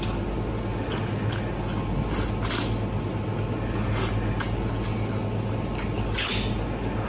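Close-up mouth sounds of a person eating soy-braised pork bones by hand: wet chewing with scattered lip smacks and sucks, the loudest about six and a half seconds in, over a steady low hum.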